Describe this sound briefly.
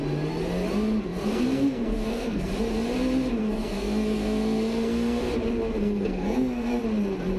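Renault 5 GT Turbo's turbocharged 1.4-litre four-cylinder engine, tuned to about 300 hp, heard from inside the cabin while driven hard: the revs climb and fall again and again.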